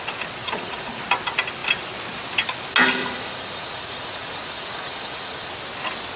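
Steady high-pitched insect chirring, with a few faint clicks, then one sharp metallic clink about two and a half seconds in from the loader's bucket-mount hardware being worked by hand on a subcompact tractor.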